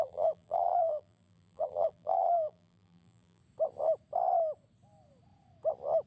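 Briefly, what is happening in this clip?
Spotted doves cooing.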